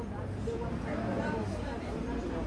place du marché couvert
Snack Bar Animé Conversations-Vaisselle-Chaises_St Denis 10H